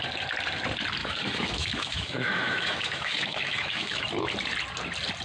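Water splashing and trickling over a pig and the pen floor as the pig is rinsed, while the pig gives two short calls, about two and a half and four and a half seconds in.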